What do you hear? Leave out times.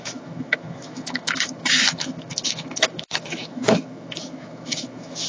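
Scattered light clicks, taps and scrapes of a trading card in a rigid plastic holder being handled on a desk.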